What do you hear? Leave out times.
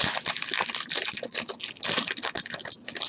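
Pokémon booster pack's foil wrapper being torn open and crinkled by hand.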